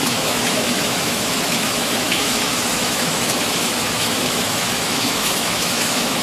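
Steady hiss of background noise with a faint low hum, and a few faint light clicks.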